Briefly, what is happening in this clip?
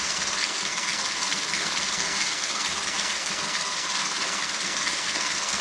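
35 mm film projector running steadily, a continuous mechanical noise with a strong hiss and a faint steady tone.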